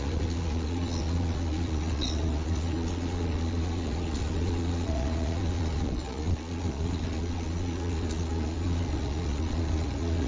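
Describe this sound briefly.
CC201 diesel-electric locomotive idling steadily at standstill with a deep, even hum.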